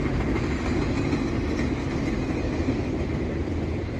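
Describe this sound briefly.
A long freight train's cars rolling past: a steady low rumble of steel wheels on rail.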